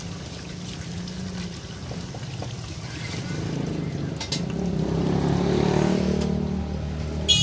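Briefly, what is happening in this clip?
Street traffic going by.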